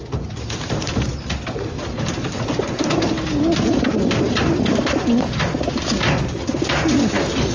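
Indian Fantail pigeon cock cooing, low bending coos repeated in short phrases from about three seconds in, with scattered sharp clicks.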